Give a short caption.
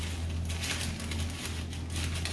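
Scissors cutting a thin dark plastic sheet, with the sheet crinkling and rustling as it is cut and handled.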